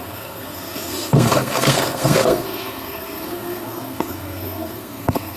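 A hand wiping and scraping the plastic floor of a twin-tub washing machine's spin tub to clear out lint and debris: a burst of rubbing and scraping sounds for about a second and a half. This is followed by a faint click and then a sharp click near the end.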